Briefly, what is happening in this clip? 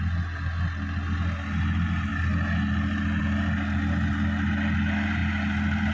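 Sonalika DI-50 RX tractor's diesel engine running steadily under load while pulling a tillage implement through a field, growing louder as it comes closer.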